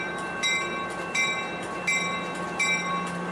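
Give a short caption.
Amtrak San Joaquins push-pull passenger train pulling out of the station.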